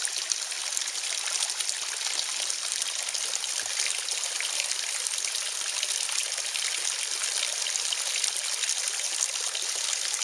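Garden koi pond's small waterfall trickling and splashing steadily into the pond.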